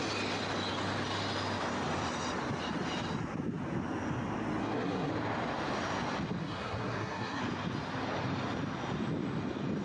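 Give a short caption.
CTA 7000 Series 'L' train running along the rails.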